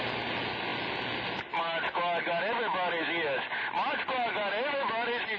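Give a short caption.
CB radio receiver on 27.025 MHz playing garbled voices of long-distance skip stations under heavy static.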